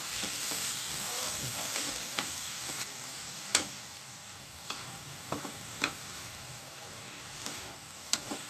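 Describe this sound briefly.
Shredded bamboo shoots and shrimp sizzling in a hot pan as they are sautéed and stirred.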